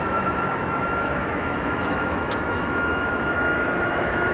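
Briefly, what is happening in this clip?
Jet engines of a British Airways Boeing 767-300ER spooling up to takeoff power.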